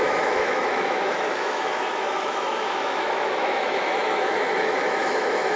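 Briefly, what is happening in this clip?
Hand-held gas blowtorch burning steadily, heating steel nozzles to red heat for hardening before an oil quench.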